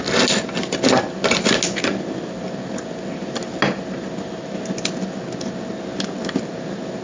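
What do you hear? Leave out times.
Scattered sharp clicks and crackles of a lobster's shell being picked apart by hand to get the meat out.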